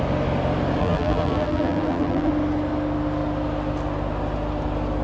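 Ram TRX pickup's supercharged 6.2-litre V8 idling steadily.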